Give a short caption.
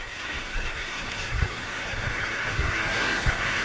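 Small waves washing and sloshing in the shallows, heard from a camera right at the water's surface.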